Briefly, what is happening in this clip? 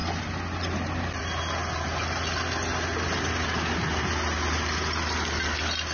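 Old Komatsu bulldozer's diesel engine running steadily with a deep drone while the machine works dirt.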